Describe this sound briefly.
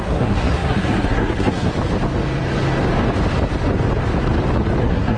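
Suzuki 140 hp four-stroke outboard running steadily at about 4,000 RPM during its break-in, under heavy wind buffeting on the microphone and the rush of water past the hull.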